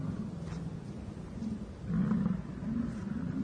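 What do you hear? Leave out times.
American bison bull bellowing in the rut. A long low roar comes first.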